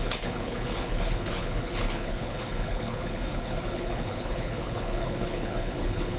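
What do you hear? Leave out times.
Bakery dough-processing machinery running steadily: a continuous motor hum with a few steady tones.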